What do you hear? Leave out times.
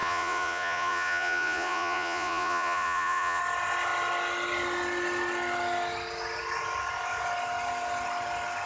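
Crown electric plunge router running at high speed and cutting a groove into a solid wood panel: a steady high whine whose pitch dips and recovers as the bit takes the wood.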